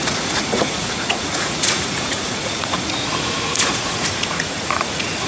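A few sharp, isolated clicks and taps, the loudest roughly two seconds apart, from the fishing rod and baitcasting reel being handled during a cast and retrieve.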